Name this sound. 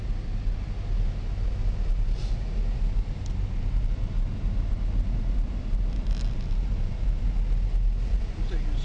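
wind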